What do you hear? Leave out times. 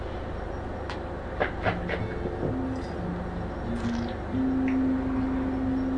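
Mostly quiet room with a few faint clicks and swallows as a man sips lager from a glass.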